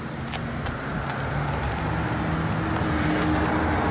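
A car engine idling, a steady low hum that grows slowly louder.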